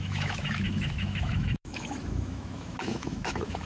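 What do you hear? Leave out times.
Irregular sloshing and splashing of feet and hands moving through shallow muddy water, over a steady low hum.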